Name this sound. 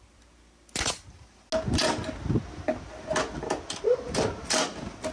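nail gun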